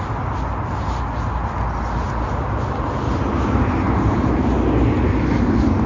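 Street traffic: a vehicle passes over a steady rumble of road noise, swelling about halfway through and easing off near the end.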